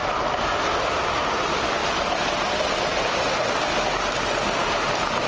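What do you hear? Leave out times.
Model subway train running on metal model-railway track, heard close from a camera riding on the train: a steady rolling rumble of wheels on rail with a motor whir that drifts slightly up and down in pitch.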